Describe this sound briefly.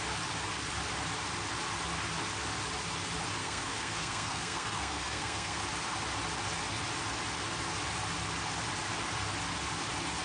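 Shower head spraying into a jetted bathtub, filling the bath. Water falls steadily onto the tub floor with an even hiss and no change throughout.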